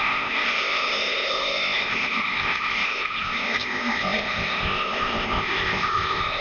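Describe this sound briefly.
KTM 85 two-stroke motocross bike's engine revving hard and rising and falling in pitch over and over as it is ridden through the gears on a dirt track, with other dirt bikes nearby and wind rushing over the mount.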